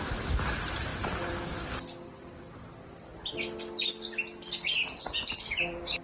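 Woodland songbird singing: a run of quick, high chirps and trills about three and a half seconds in, lasting a couple of seconds, after a steady rushing noise that cuts off abruptly about two seconds in.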